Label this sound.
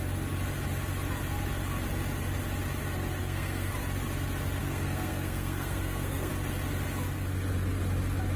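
crane engine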